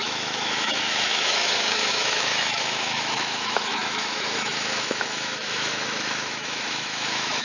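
Snapper rear-engine riding mower's small engine running steadily as the mower drives across wet grass, with a few faint clicks.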